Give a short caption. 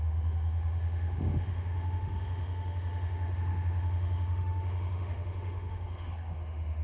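Freight cars rolling over a railroad hump yard.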